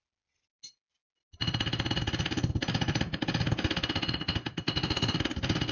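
Rapid, light hammer blows on a thin metal rod lying on a steel anvil, many strikes a second with a high ring from the anvil. The hammering starts a little under one and a half seconds in, after a single click.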